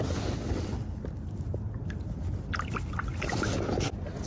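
Light splash and sloshing of creek water as a small brown trout is let go from the hand, followed by a scatter of soft clicks and rustles of handling in the second half.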